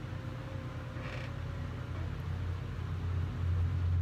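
Low steady room hum that swells near the end, with one brief soft swish about a second in as a makeup brush sweeps blush across the cheek.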